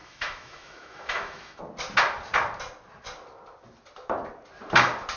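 Irregular knocks, bumps and scrapes of a heavy pine ceiling frame being pushed up and jammed into place against the ceiling, with the loudest knocks about two seconds in and again about five seconds in.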